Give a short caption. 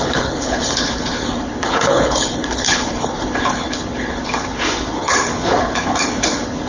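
Irregular metallic clinks and knocks as a Holset VGT turbo actuator is handled and refitted on a metal workbench.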